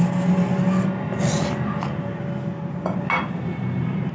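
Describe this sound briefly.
Wooden pestle scraping and knocking in a heavy stone mortar as cooked minced beef and lentils are pounded into kabab mix: irregular rubbing strokes.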